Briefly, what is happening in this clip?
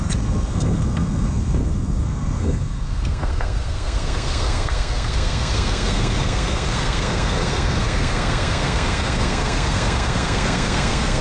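Wind buffeting the microphone, a steady low rumble over the rush of breaking surf.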